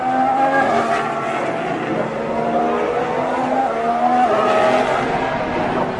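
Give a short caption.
Formula 1 cars' 1.6-litre V6 turbo-hybrid engines running hard through corners. The engine note climbs and drops in steps as the gears change.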